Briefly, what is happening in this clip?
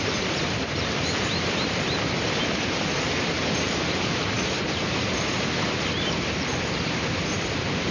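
Waterfall and rapids rushing in a steady, even noise, with faint short high chirps scattered through it.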